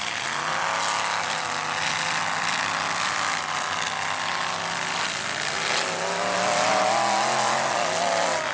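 Demolition derby pickup engines revving hard, their pitch rising and falling as the trucks spin their wheels in the dirt, loudest about seven seconds in.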